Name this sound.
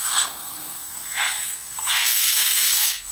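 air blow gun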